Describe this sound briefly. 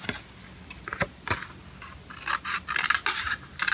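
Scissors cutting a curve in white paper.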